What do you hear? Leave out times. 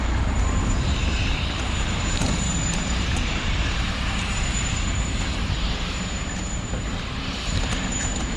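Dockyard ambience: a steady low rumble of machinery under a faint high whine.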